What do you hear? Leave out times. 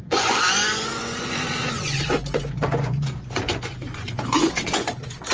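Metal tools and appliance parts clattering and knocking on a workbench.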